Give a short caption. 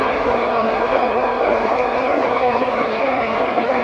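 EMD FP7A diesel locomotive with its 16-cylinder 567 engine running steadily as it pulls a passenger train toward and past the listener.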